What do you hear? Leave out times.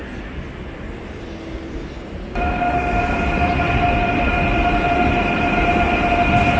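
Dutch NS electric passenger trains in a station.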